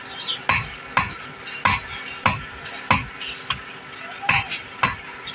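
Hand hammer striking red-hot steel held in tongs on a steel anvil block, forging the strip to a point: about ten sharp metallic blows, roughly one every half-second or so.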